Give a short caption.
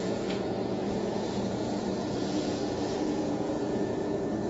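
Steady air-conditioning hum in a small, climate-controlled equipment room.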